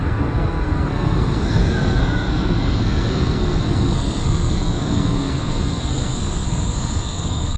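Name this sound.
suspended railway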